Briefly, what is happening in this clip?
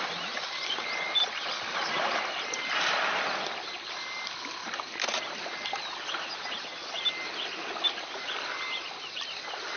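Water sloshing and splashing around two African elephant bulls wrestling trunk to trunk in a waterhole, rising and falling in waves. A few sharp clicks and a steady high-pitched whine run in the background.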